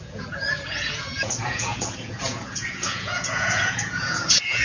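A rooster crowing, with other fowl clucking and calling around it.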